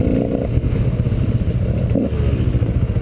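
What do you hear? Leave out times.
KTM 150 XC two-stroke dirt bike engine being ridden hard, its pitch rising and falling continually as the throttle is worked.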